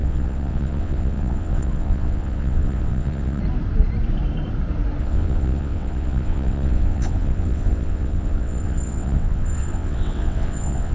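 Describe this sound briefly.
Street ambience of steady traffic, cars driving past on a cobbled street, with indistinct voices of passers-by.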